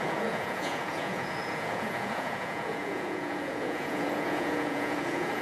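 HO-scale model train running on its track, a steady rolling rattle of small wheels with a faint whine that grows clearer about two and a half seconds in.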